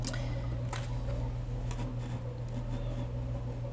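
Room tone with a steady low electrical hum and a few short, faint clicks, about a second apart near the start.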